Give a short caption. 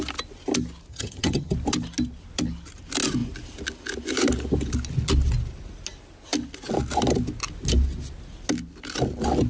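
Carpentry work: a fast, irregular run of knocks, clicks and light metallic clinks.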